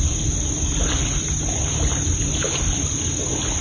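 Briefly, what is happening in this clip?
Low wind rumble on the microphone, with faint splashing of water as people wade and drag a seine net through shallow river water.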